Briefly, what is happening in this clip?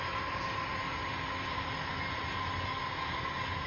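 Handheld electric heat gun running steadily, its fan blowing hot air with a constant whine, as it heat-shrinks window-tint film onto a windshield.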